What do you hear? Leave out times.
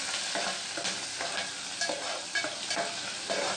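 Chopped onions and green chillies sizzling in hot oil in a metal pot while a ladle stirs them, clinking and scraping against the pot in quick, irregular strokes.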